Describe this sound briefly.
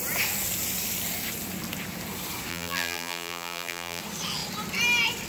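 Steady rush of water spraying from a playground sprinkler close to the phone, with children's voices faint in the background.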